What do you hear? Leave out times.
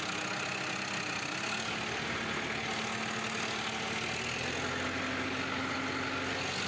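Preet 6049 tractor's diesel engine running steadily under heavy load while pulling a 13-tine cultivator through soil.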